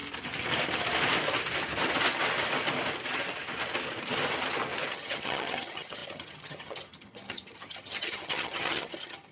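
Brown kraft paper being crumpled and folded by hand around a plastic plant pot: a dense, crackling rustle that eases off near the end.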